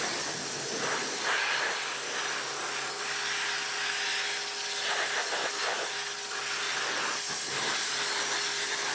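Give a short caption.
Pressure washer jet spraying water onto a cylinder mower's reel and rollers to rinse off the lapping paste.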